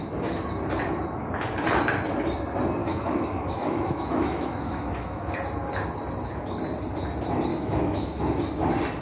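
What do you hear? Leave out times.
Pigeon squabs peeping in a fast, regular high-pitched rhythm as the parent pigeon feeds them beak to beak in the nest.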